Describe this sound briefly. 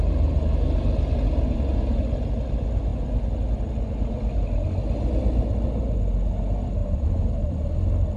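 Mitsubishi Fuso Canter truck's diesel engine pulling up a steep, rough dirt climb.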